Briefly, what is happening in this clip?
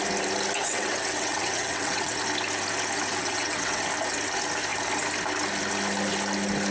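Hotpoint Aquarius WML540 washing machine on its final rinse: water runs in while the drum turns the wet load, with a steady low hum.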